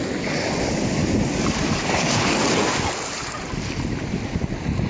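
Sea waves washing and breaking around a person standing in the surf, rising in a swell about two seconds in, with wind rumbling on the microphone.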